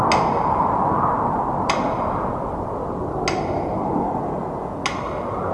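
Steady ride rumble of a moving vehicle heard from inside, with a sharp, ringing tick repeating about every one and a half seconds.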